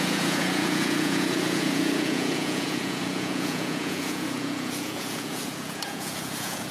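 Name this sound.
vehicle engine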